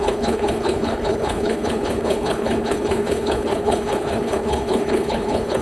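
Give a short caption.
Janome MC9900 sewing machine stitching a zigzag seam through felt.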